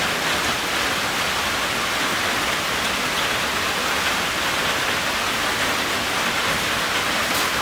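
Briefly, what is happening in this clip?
Steady rain, an even, unbroken hiss.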